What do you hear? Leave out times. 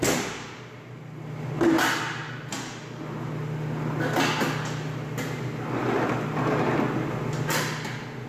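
Irregular metallic knocks and clanks as stainless-steel band saw parts are handled and fitted into place.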